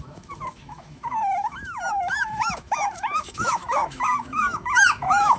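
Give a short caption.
Toy poodle puppies whimpering and squeaking in runs of short, high, wavering cries, the calls that bring their mother to them.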